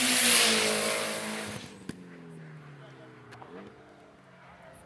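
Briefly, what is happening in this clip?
Cars being driven hard around a race circuit, engines revving up and easing off in pitch as they pass, with loud tyre squeal in two long stretches.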